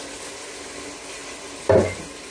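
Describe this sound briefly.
Kitchen sounds during cooking: a faint steady hiss.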